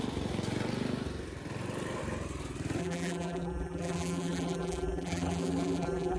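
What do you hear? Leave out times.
A 1960s Simplicity Sno-A-Way snowblower's small gasoline engine running as the machine works through snow.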